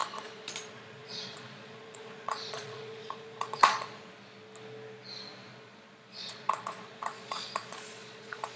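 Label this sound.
mouse click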